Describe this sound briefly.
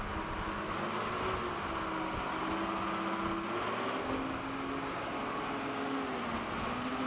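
Dresser wheel loader's diesel engine running as the machine drives, its pitch rising and falling with the throttle.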